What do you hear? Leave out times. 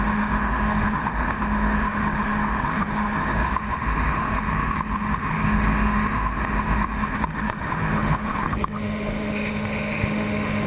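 V8 jet boat engine running hard at a steady high speed.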